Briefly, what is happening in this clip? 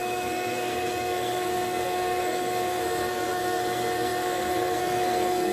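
Shop vacuum running with a steady whine, pulling on a dryer vent, while a corded Skil drill slowly spins LintEater rods through the duct to loosen the lint.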